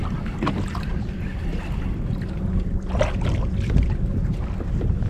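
Wind rumbling on the microphone and water lapping at a sit-on-top kayak's hull, with a few brief splashes as a small fish is reeled up to the surface, the clearest about three seconds in.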